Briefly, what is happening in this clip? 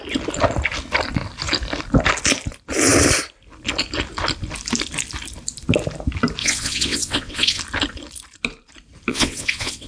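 Close-miked eating of Chapagetti black bean noodles: wet slurping, chewing and mouth clicks in quick, uneven succession.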